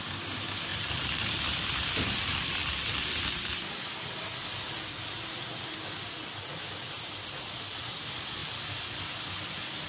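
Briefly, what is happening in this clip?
N-gauge model trains running on the layout.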